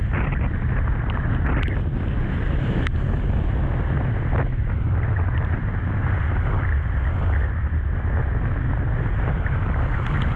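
Strong wind buffeting the microphone as a steady low rumble, over waves breaking and washing on shoreline rocks in stormy surf.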